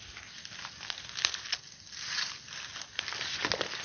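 Footsteps crunching and crackling through dry leaf litter and dead palm fronds, in irregular steps, over a steady high-pitched insect drone.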